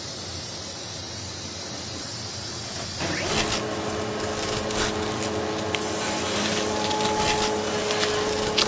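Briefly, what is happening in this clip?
Steady hiss with scattered clicks.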